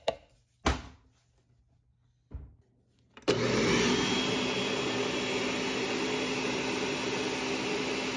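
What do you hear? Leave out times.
Countertop blender blending fruit and water into a smoothie.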